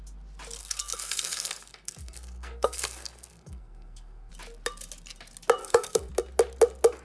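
Ice cubes clattering and clinking as they are scooped and tipped into a glass blender jar. A rattling pour comes about half a second in, and near the end there is a quick run of about nine sharp clinks, roughly four a second, as cubes drop against the glass.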